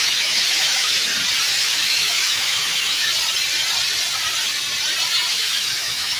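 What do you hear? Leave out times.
Pressure-washer wand spraying a high-pressure jet of water across a concrete patio.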